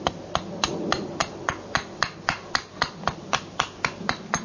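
Small hatchet chopping at a split section of log in quick, even strokes, about four sharp knocks a second, trimming the wood into shape.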